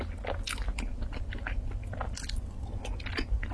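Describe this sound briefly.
A person biting and chewing century eggs (preserved duck eggs) close to a lapel microphone, with many short sharp mouth clicks and smacks.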